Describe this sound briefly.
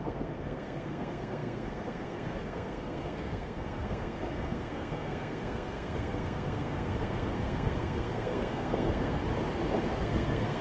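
Avanti West Coast Class 390 Pendolino electric train approaching and passing, its wheel-on-rail rumble growing steadily louder.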